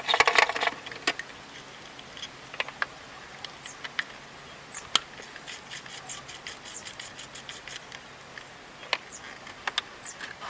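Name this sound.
ratchet wrench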